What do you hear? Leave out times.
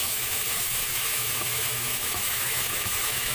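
Ground meat, diced onions and potatoes frying in oil in a pan, giving a steady sizzle, with a spatula stirring and scraping through the mixture.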